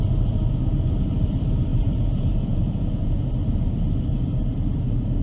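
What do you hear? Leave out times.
Low, steady rumble of diesel-electric helper locomotives working a loaded coal train upgrade, slowly fading.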